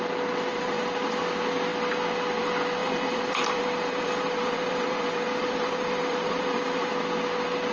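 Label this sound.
keyboard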